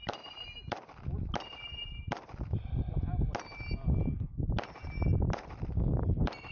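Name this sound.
pistol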